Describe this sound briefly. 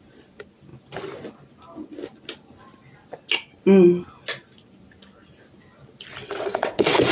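Close-up chewing and crunching of a mouthful spooned from a plastic tub, with the plastic spoon scraping in the tub.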